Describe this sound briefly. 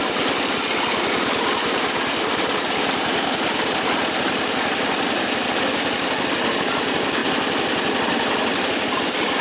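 Riding lawn tractor's small engine running steadily, heard close up from the seat.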